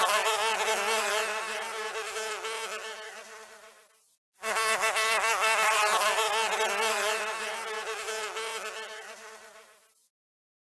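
A flying insect's wings buzzing, a wavering hum. The sound is heard twice, each time fading away over about five seconds, with a short gap about halfway through and silence near the end.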